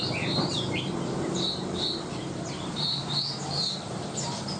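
Several caged songbirds chirping, with many short high calls overlapping at an irregular pace, over a low steady hum.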